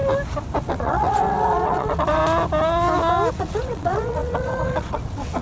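A hen calling over and over in long, drawn-out notes that waver up and down in pitch.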